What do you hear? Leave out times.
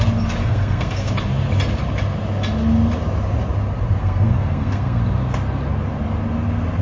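Manually swung level crossing gates clanking and knocking as they are moved across the railway.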